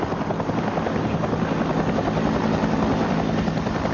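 Several Bell UH-1 Huey helicopters flying low past, their main rotors giving a rapid, steady chop.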